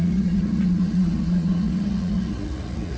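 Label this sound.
car engine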